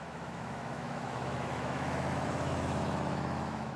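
A 1969 AMC Ambassador SST with its 343 cubic-inch V8 driving toward and past, engine and tyre noise growing louder to a peak about three seconds in, then falling away near the end.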